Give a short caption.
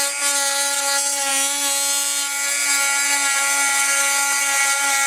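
Oscillating multi-tool with a plunge-cut blade running steadily as it cuts into model railroad layout scenery: a constant buzz that holds one pitch throughout.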